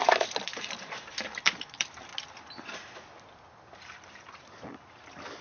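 Water sloshing and splashing in a plastic poultry water dish being handled and tipped out, with a few sharp knocks and clicks about one and a half seconds in.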